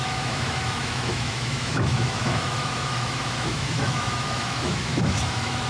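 Steady low machinery hum around an offset printing press, with a clunk about two seconds in and another near the end.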